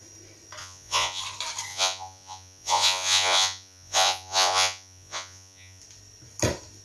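Short scraping and rubbing strokes of a kitchen utensil against a container as more condensed milk is added to the melted chocolate, in several separate strokes, with one dull knock near the end.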